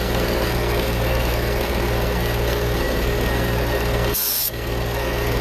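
Steady machine hum of running air-conditioning condensing units, with a short sharp hiss about four seconds in: refrigerant escaping as the Schrader valve on the service port is depressed for an acid test.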